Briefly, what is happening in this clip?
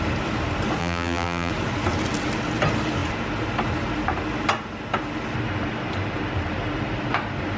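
Sauce bubbling and sizzling in a frying pan as it is stirred, with sharp clicks of a utensil knocking against the pan.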